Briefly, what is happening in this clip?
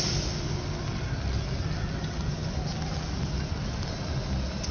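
Street traffic noise with a low rumble throughout.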